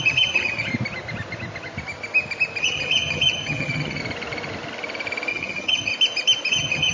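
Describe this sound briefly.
Eurasian oystercatcher display calling: long runs of rapid, loud piping notes that break off briefly several times and start again, the courtship and territorial display of the breeding season.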